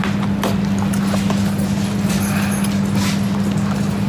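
A few soft clicks of spoons against dessert bowls while eating banana pudding, over a steady low hum.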